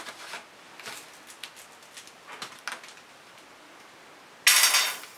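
Plastic paint squeeze bottles clicking and tapping lightly as they are handled. Near the end a short, loud rush of noise lasting about half a second, as a squeeze bottle of pouring paint whose tip is clogged is worked and the paint will not come out.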